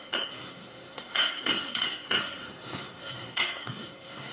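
Wooden rolling pin rolling soft brioche dough out on a countertop, a soft rubbing broken by a series of sharp light knocks and clicks at uneven intervals.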